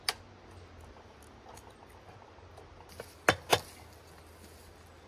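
Eggs being cracked on the rim of a metal mixing bowl: a light tap just after the start, then two sharp taps in quick succession about three and a half seconds in.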